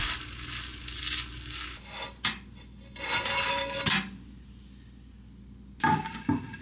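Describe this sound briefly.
Spinach tortilla batter sizzling gently in a nonstick frying pan while a spatula scrapes and knocks against the pan, loosening the thin pancake from its surface.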